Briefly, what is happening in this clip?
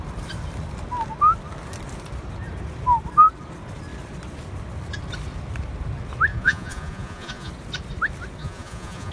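Helmeted guineafowl giving short, thin whistled contact notes, mostly rising in pitch, scattered through the flock and often in pairs, over a low steady rumble.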